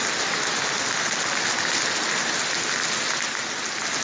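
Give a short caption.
Heavy rain falling steadily as a dense, even hiss.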